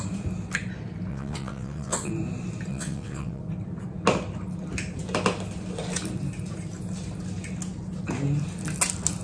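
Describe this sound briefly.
Close-miked eating: chewing, with scattered sharp clicks of metal forks against plates, over a steady low hum.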